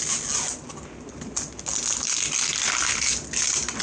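Plastic wrapping of a toy packet crinkling as it is handled and pulled open by hand, in a short spell at the start and a longer spell from about one and a half seconds in.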